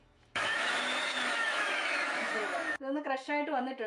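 Electric mixer grinder running in short bursts for about two and a half seconds, grinding almonds in its steel jar; its motor whine rises a little and then falls before it cuts off sharply.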